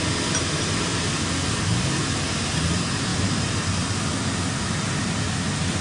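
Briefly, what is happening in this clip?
Rice combine harvester running steadily as it cuts the rice, a constant rushing engine noise.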